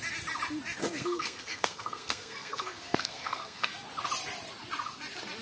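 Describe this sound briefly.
A flock of domestic ducks quacking and chattering on the water.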